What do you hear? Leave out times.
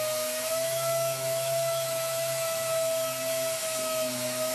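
SurfPrep random orbital sander running steadily on a wooden cabinet door: a constant high whine whose pitch sags slightly now and then under hand pressure. Under it is the hiss of the central vacuum, which draws the sanding dust through holes in the pad.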